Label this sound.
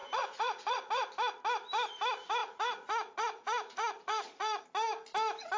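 squeaky toy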